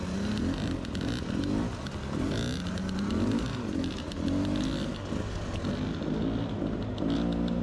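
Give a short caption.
Dirt bike engine running at low trail speed, its pitch rising and falling again and again as the throttle is opened and closed over rough ground.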